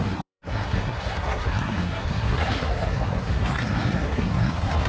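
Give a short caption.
Wind buffeting the microphone over waves washing against shoreline rocks: a steady rush with a heavy low rumble.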